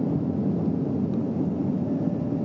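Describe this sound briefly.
Steady cabin noise of an Airbus A321-214 in its climb after takeoff: the CFM56 turbofans and the rush of air heard from inside the cabin as a low, even rumble.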